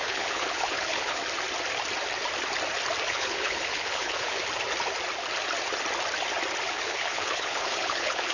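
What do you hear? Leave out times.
A small rocky brook running and splashing over stones: a steady, even rush of water with no change in level.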